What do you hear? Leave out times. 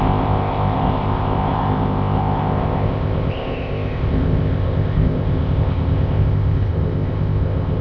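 Steady running noise of an electric passenger train heard from inside the carriage, rolling through a tunnel.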